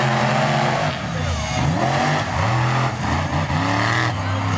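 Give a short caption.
Monster truck engines racing side by side. The throttle is opened and closed again and again, so the engine pitch rises and falls in a string of revs.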